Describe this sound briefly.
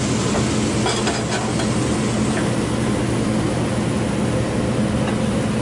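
Bufflehead duck breasts and teriyaki marinade sizzling in a cast-iron skillet, the burner just turned off so they finish on the pan's heat, over a steady low hum.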